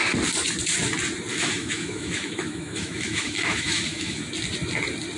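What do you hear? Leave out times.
Two small dogs playing with a plush toy and a puppy pad on a tile floor.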